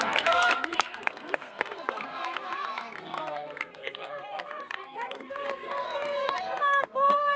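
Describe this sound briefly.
Several soccer spectators' voices talking and calling out over one another, unclear enough that no words come through, with scattered sharp clicks among them.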